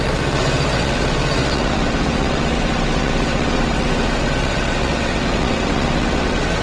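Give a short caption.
Compact tractor's engine running steadily near idle.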